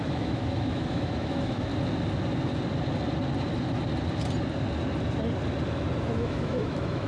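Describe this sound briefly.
Passenger train running along the track, heard from inside a Skyline dome car: a steady rumble of wheels and car body.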